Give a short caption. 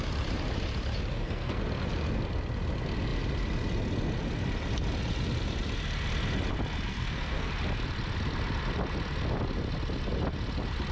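Massey Ferguson 35's 2.3-litre four-cylinder diesel engine running steadily under load, pulling a two-furrow mounted plough through the soil.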